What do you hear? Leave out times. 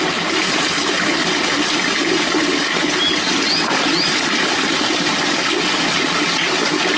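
Steady rushing sound of running water, even and unbroken throughout.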